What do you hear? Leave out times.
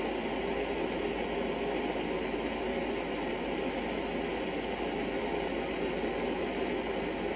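Handheld butane jet torch burning with a steady hiss, its blue flame heating the metal tip of a dab tool.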